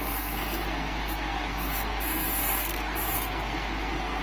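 Hot soldering iron tip sizzling in a tub of flux in several short hissing bursts, over the steady whir of a small fume-extractor fan.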